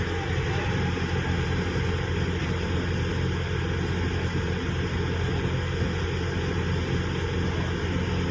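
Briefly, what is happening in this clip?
Sany 135 excavator's diesel engine running at a steady, unchanging speed, heard from inside the operator's cab as a low drone.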